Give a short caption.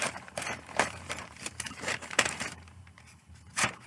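Scissors snipping through a plastic poly mailer bag while the bag is handled, the plastic crinkling. Irregular crackles and snips come in scattered clusters.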